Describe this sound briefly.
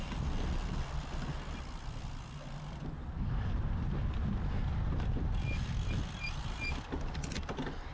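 Wind buffeting the microphone while a cyclocross bike is ridden.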